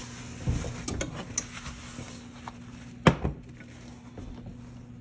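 Kitchen handling sounds as a cloth wipes spilled brown sugar off a glass stovetop: light rubbing and a few clicks, with one sharp knock about three seconds in, over a faint steady hum.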